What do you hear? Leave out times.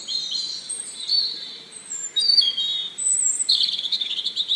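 Small birds chirping and singing.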